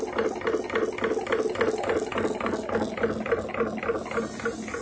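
Pulse-driven electric motor spinning a heavy magnet flywheel past the generator coils, giving a faint, even pulsing hum at about five beats a second.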